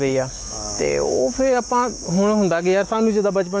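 Steady high-pitched drone of chirring insects, carried under men's voices talking.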